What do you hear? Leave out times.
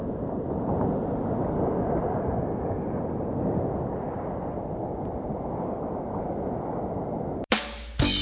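Sea water sloshing and washing around a camera held at the water's surface, heard as a steady, muffled rush.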